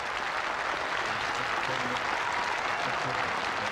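A very large open-air crowd clapping: dense, steady applause that swells a little in the first second and then holds.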